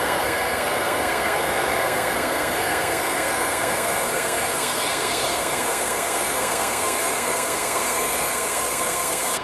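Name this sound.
diesel locomotive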